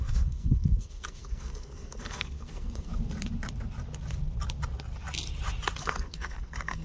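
A cat chewing food, a run of small irregular clicks. There is a low rumble in the first second.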